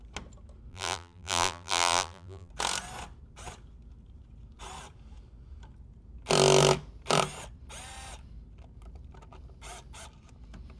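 Socket ratchet wrench clicking in about a dozen short, irregular bursts of rapid strokes as the 10 mm bolts of a thermostat housing are worked loose; the loudest burst comes a little past the middle.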